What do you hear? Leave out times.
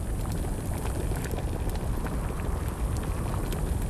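Steady low rumble with small crackles and pops scattered irregularly throughout.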